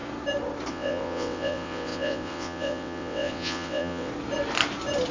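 Anesthesia patient monitor beeping steadily about twice a second, the pulse tone of the anesthetized dog, with a few faint clicks of surgical instruments, the sharpest near the end.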